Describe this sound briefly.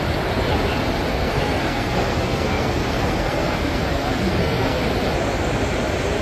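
Steady crowd chatter and general hubbub in a large indoor exhibition hall, many voices blending with no single one standing out.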